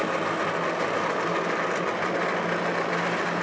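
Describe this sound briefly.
Steady mechanical whirring of a cable-ride carriage's trolley wheels running along its steel cable, unbroken throughout.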